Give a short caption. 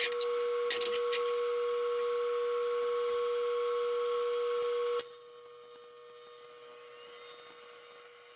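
AC TIG welding arc on aluminum.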